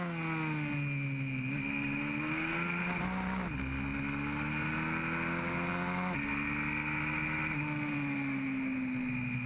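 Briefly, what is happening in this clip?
YCF 125cc four-stroke pit bike engine under hard riding, heard from on the bike. Its pitch climbs under acceleration, drops abruptly at gear changes and falls away off the throttle into corners, several times over.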